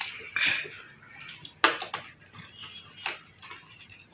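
Scattered clicks and knocks of a laptop being handled, its lid and body pushed about by a child's hands, with one sharp click about two seconds in.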